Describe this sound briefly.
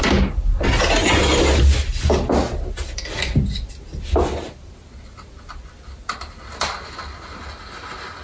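Pottery tools and clay being handled on a work table.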